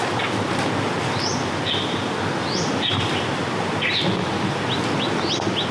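Small birds calling in forest, a string of short high chirps, some sweeping upward, over a steady background hiss. A single sharp knock near the end.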